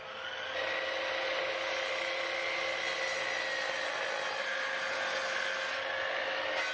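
Mitre saw running and cutting through a length of treated softwood timber. A steady motor whine gives way about half a second in to the sawing of the blade through the wood, which eases off near the end as the cut finishes.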